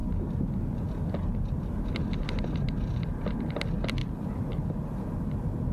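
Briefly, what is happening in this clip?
Steady low rumble of a vehicle on the move, road and engine noise picked up by an action camera, with scattered light clicks and rattles.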